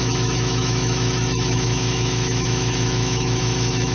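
Steady hiss of air blowing from a nozzle over a circuit board, with a low hum underneath, clearing debris off the board.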